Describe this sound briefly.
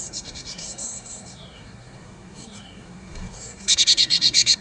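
Backyard songbirds calling around a feeder: a scattered string of short chirps and whistled notes.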